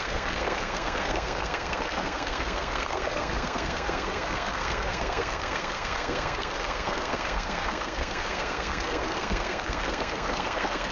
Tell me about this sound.
Soundscapes > Nature
Daytime recording of flowing mountain river water. Recorded with a Zoom H1essential.